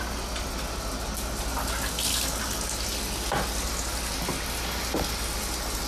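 Bathroom sink tap running steadily while face and hands are washed under it, with a few brief splashes.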